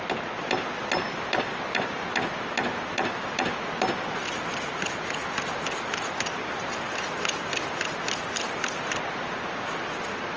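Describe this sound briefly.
Hatchet blows into green wood.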